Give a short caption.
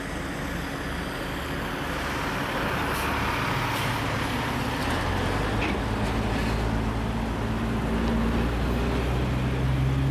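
A semi truck with a box trailer drives past on the road.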